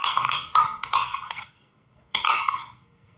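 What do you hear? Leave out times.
Metal teaspoon stirring flour-and-water paste in a small cup, clicking and scraping against the cup in short bursts with pauses between.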